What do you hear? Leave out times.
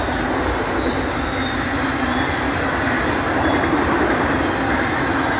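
Intermodal freight train's double-stack container cars and trailer flatcars rolling past on steel rail: a steady, loud rolling rumble and rattle, with faint high squealing tones from the wheels.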